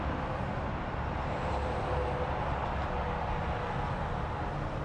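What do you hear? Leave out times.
Steady traffic noise from a busy multi-lane road below, a dense mix of tyre and engine sound with a strong low rumble.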